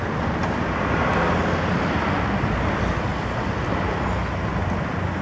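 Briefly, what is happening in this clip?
Outdoor ambience.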